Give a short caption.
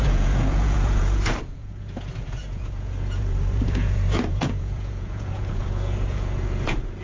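Deutz-Fahr Agrotron M610 tractor engine running.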